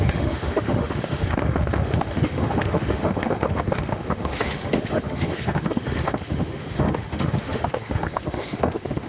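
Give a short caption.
Honda CG 150 Fan motorcycle under way at steady road speed: its single-cylinder engine runs beneath a heavy rush of wind on the microphone.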